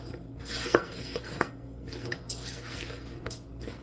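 A spatula stirring sauce-coated French fries in a plastic mixing bowl: soft scraping with scattered light clicks as it knocks against the bowl.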